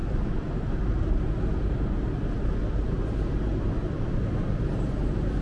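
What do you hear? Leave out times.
Steady low rumble and hiss of a large supermarket hall's background noise, with no single event standing out.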